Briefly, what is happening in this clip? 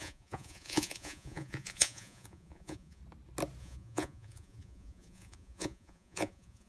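Slime squished by hand through badminton racket strings.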